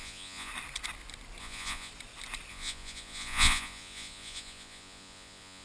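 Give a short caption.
Shallow water splashing and sloshing close to the microphone in a run of short strokes.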